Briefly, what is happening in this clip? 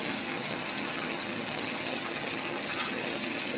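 Metal lathe running steadily after start-up, its motor and gear train giving a steady hum and a high whine while the three-jaw chuck spins.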